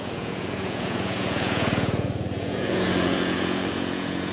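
A motorbike passing close by on the road, its engine growing louder to a peak about two seconds in, then swelling again just after.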